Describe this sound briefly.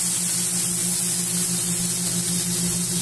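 Chopped tomato and egg frying in a hot pan for egg with tomato.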